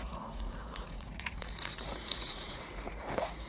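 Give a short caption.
Close-miked bite into a piece of crispy fried chicken wrapped in spicy noodles.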